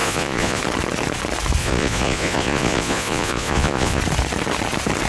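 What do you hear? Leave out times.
Rain falling on leaves, grass and ground: a steady, dense sound of many separate drops striking wet foliage close by.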